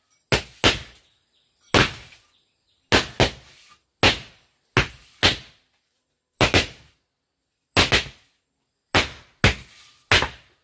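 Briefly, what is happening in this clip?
Split bamboo paddles beating a bare earth floor to tamp it down.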